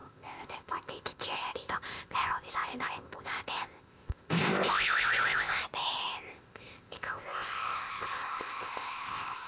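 Whispering and small mouth clicks close to a handheld ASMR microphone. About four and a half seconds in, a loud voice slides up in pitch. Near the end comes a steady high-pitched tone.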